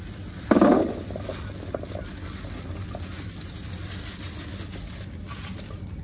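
Small round fruits are tipped out of a plastic bag onto a stainless steel tray. There is a loud tumbling rattle about half a second in, then softer crinkling of the bag, over a steady low hum of traffic.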